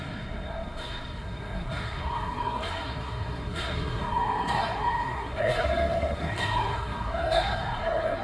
Dexing Rd., Huwei Township - Mazu Pilgrimage activity
Firecrackers and fireworks, Many people gathered at the intersection, Baishatun Matsu Pilgrimage Procession, Mazu Pilgrimage activity